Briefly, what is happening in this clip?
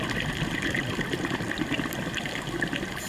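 Underwater sound on a scuba dive.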